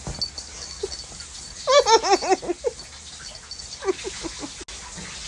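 A woman giggling in two short runs of laughter, about two seconds in and again at four seconds, as a puppy licks her face.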